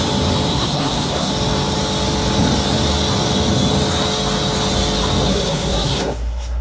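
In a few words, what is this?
pressure washer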